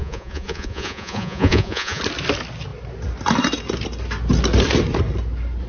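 Hands rummaging through a bin of mixed secondhand goods: items shifting and scraping against each other, with irregular clatters, clinks and knocks of hard objects.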